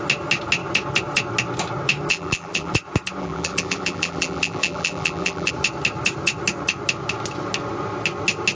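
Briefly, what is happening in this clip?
Hand hammer striking red-hot YK-30 tool steel on an anvil in a steady rhythm to draw out the bar.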